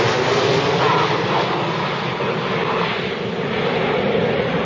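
Jet roar from the Red Arrows' formation of BAE Hawk jets flying past, steady and easing slightly as the formation draws away.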